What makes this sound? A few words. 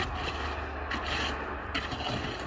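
scraping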